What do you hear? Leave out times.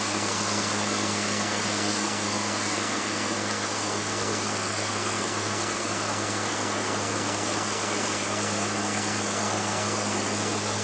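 Kärcher pressure washer running with a steady hum while its water jet hisses and spatters onto a plastic sun lounger.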